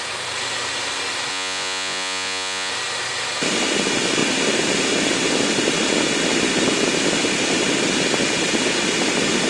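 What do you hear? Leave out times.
Dual small DC fans of a homemade 12 V heater running steadily, blowing air through two PTC ceramic heating elements as a steady rush of air. In the first part there is a faint high whine.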